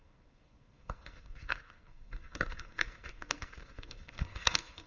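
Scattered, irregular clicks and taps from hands working the plastic battery box and wiring on a Suzuki DR-Z400.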